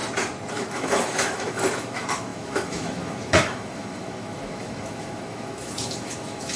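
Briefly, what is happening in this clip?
Metal spoon and ladle clattering against a steel cooking pot and a serving platter.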